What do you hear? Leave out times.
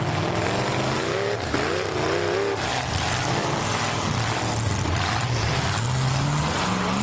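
Several demolition-derby cars' V8 engines running together at high revs, the pitch rising and falling as they rev.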